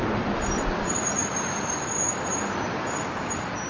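Outdoor street ambience: a steady haze of distant traffic with a few faint, high chirps, starting to fade out near the end.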